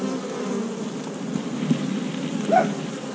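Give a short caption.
Honey bees buzzing steadily around an opened hive as a bee-covered brood frame is lifted out, a continuous low hum. About nine short, sharp, louder notes stand out over the hum at irregular intervals.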